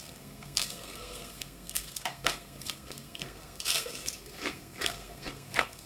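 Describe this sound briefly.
A person biting into and chewing crisp fried onion rings.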